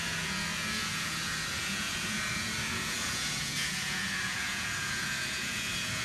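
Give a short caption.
Evolution circular saw with a mild-steel abrasive blade cutting through steel street grating: a loud, steady high grinding hiss over the motor's low hum, which rises and dips slightly as the blade bites.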